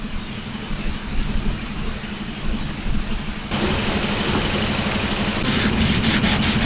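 A knife scoring slits through the scaly skin of a black pomfret on a steel tray, with rasping scrapes that come quick and repeated in the last couple of seconds. A low steady hum runs underneath.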